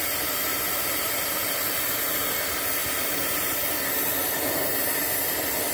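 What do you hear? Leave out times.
Oxy-acetylene torch with a rosebud heating tip burning with a steady hiss, its flame held on a copper refrigerant joint to heat it for brazing.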